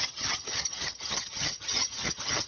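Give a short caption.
Metal bottle caps rattling and clinking against each other as a bag of them is shaken over and over in a fast, even rhythm.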